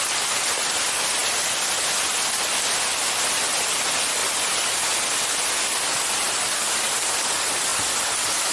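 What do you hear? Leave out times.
Steady, even hiss of running water.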